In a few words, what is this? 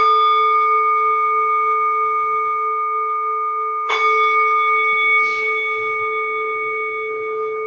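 meditation bell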